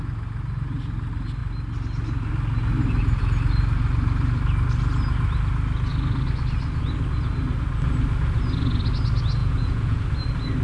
heiligenhaus, wiel, traktor
traktor des wieler bauern, nachmittags
soundmap: nrw
project: social ambiences/ listen to the people - in & outdoor nearfield recordings
wiel, bauernhof